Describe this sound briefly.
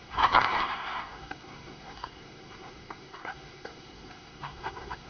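Hands and feet scraping and patting against tree bark as a climber works his way up the trunk.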